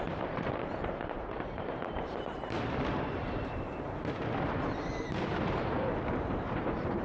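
Aerial firework shells bursting: an irregular, rapid series of sharp bangs and crackles, with a few louder booms standing out among them.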